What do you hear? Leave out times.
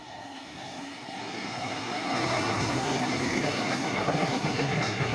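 Freight train hauled by an EF65 electric locomotive rolling past, its wheels clicking in an even rhythm over the rail joints.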